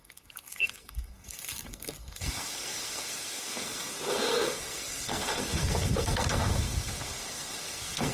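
Handling noises: rustling with a few sharp clicks and knocks as a cable and camp gear are moved about on a plastic folding table, with a louder stretch of bumping about five and a half seconds in.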